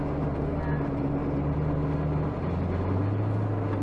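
Car engine and tyre noise heard from inside the cabin while driving; the engine note shifts lower about two and a half seconds in.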